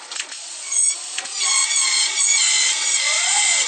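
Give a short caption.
Small handheld air-powered tool working the edge of HPL laminate: a high whine with hiss and rasping, in several runs with short breaks between them.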